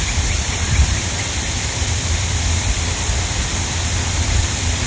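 Steady background hiss with a low rumble underneath and no distinct event.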